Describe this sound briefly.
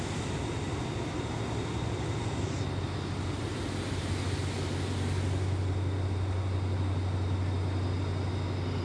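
Alsthom diesel-electric locomotive running at low speed as it hauls a train slowly along the platform: a loud, steady low engine hum that swells and eases a little in places.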